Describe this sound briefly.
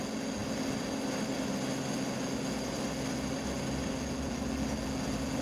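Great Orme Tramway's steel hauling cable running over the pulley wheels between the rails, a steady whirring hum with several high whining tones over it.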